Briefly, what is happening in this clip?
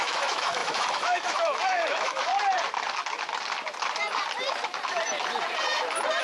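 Clatter of many hooves and running feet on asphalt as a tight group of Camargue horses moves at speed with runners alongside. Over it comes continuous shouting and calling from the crowd.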